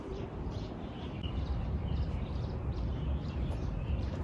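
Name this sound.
bird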